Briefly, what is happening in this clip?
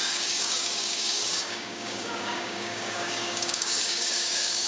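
Robotic arc welding: the welding arc hissing and crackling.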